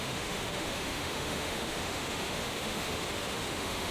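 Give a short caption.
Steady, even rushing noise like static or running water, with no clear pitch or rhythm, holding the same level throughout.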